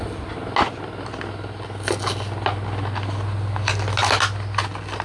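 Plastic blister and cardboard backing of a Hot Wheels die-cast car package being pulled open: irregular crackles and snaps, with a quick cluster about four seconds in.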